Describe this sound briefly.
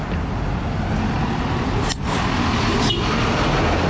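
Street traffic: a steady engine rumble and road noise from motorcycles and cars, with a car driving past.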